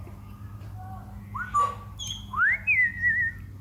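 African grey parrot whistling: a short rising note, then a louder quick upward-sweeping whistle that levels off into a wavering tone.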